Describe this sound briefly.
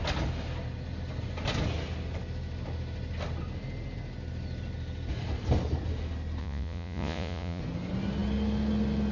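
Automated side-loader garbage truck running on its natural-gas engine with a steady low hum, while about six sharp clanks ring out from its grabber arm and the bins.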